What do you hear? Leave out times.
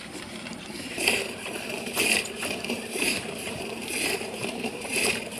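Hand milking of a water buffalo.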